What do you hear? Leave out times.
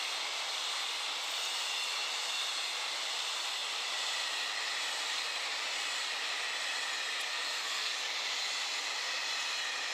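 Freight train with an EF210 electric locomotive and a long rake of container wagons passing at speed.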